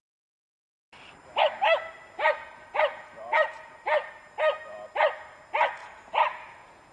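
Small terrier barking repeatedly: about ten sharp barks, roughly two a second, starting about one and a half seconds in.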